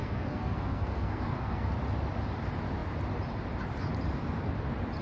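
Outdoor background noise: a steady low rumble with no distinct events.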